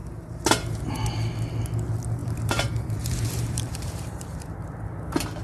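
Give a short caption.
Small wood fire burning in a Tomshoo titanium folding camp stove under a pot, a steady low rumble broken by a handful of sharp crackles and pops.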